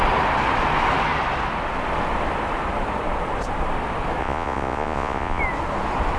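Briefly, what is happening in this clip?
Steady rushing engine noise of a distant Boeing 737 MAX 8 on approach.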